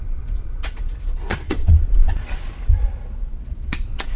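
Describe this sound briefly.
Sharp, scattered clicks and clacks of hard parts being handled at a workbench, about seven or eight in all, over a steady low hum.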